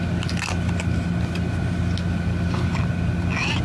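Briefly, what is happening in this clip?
Small cardboard box of heavy-duty staples being handled and opened by hand.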